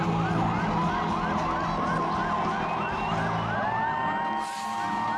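Sirens in a fast yelp, about three rising-and-falling sweeps a second, switching about three and a half seconds in to a slower wail. Low steady hum lies under them.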